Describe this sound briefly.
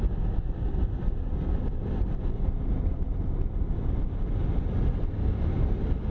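McLaren 12C's twin-turbo V8 at speed, heard from inside the cabin as a steady loud rush of engine, tyre and wind noise.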